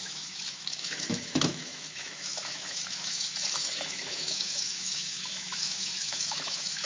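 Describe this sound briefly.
Kitchen tap running steadily into a plastic basin while raw chicken is rinsed and rubbed by hand, with splashing.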